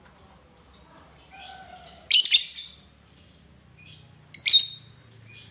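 Lovebird giving short, high-pitched chirps, with two louder bursts of shrill calls about two and four seconds in.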